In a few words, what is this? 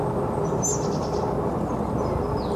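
great tit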